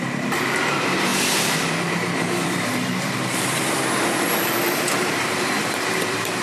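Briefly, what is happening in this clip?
Metal spatula scraping and clacking in a wok over a charcoal stove, with egg frying in the pan, against a steady street-traffic din and a constant high-pitched hum.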